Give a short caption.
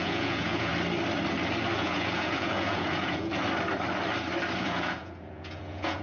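Cat skid-steer loader's diesel engine running steadily to drive a hydraulic wood chipper attachment.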